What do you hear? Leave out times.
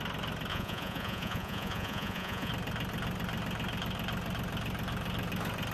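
Yanmar YM2020's three-cylinder diesel idling steadily just after a cold start, running smoothly.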